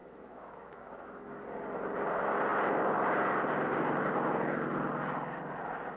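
Propeller airplane's engine on a low spraying pass. It grows louder, is loudest about two and a half seconds in, then fades away.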